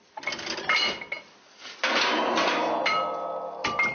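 Metal knocks and clinks, then a loud scraping clatter of about two seconds with a ringing metal tone, as the 50 lb rear wheel weights are being refitted to the tractor's rear wheel.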